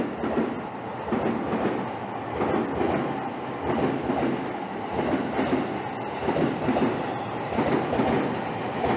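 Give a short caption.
A passenger train passing close by, its wheels clacking in a steady rhythm over the rail joints.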